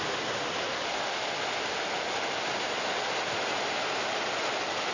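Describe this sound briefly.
Waterfall plunging into a pool: a steady rush of falling water that grows slowly louder.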